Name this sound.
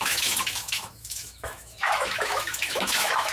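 water splashing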